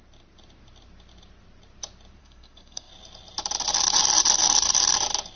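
Heater relay in a magnetic stirrer hotplate's homemade temperature controller chattering, a rapid run of clicks like a geiger counter for nearly two seconds, after two single clicks. The controller has no hysteresis, so the relay switches the heater on and off over and over as the temperature sits at the setpoint.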